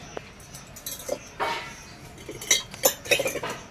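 Small stainless steel pot clinking and scraping on a concrete floor as a monkey handles it, in a few scattered light knocks and short scrapes.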